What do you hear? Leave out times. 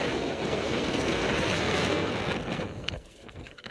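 Wind rushing over the camera's microphone during a fast ski descent, mixed with skis scraping over hard, thin snow.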